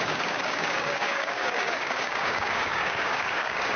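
Studio audience applauding, a steady patter of many hands clapping.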